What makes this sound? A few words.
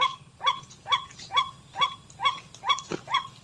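waterhen call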